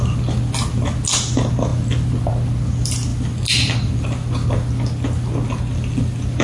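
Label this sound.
chewing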